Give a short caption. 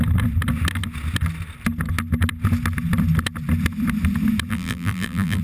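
Downhill mountain bike running fast over a loose, rocky trail: a constant dense rattle and clatter of tyres, chain and frame on the stones over heavy wind rumble on the camera microphone.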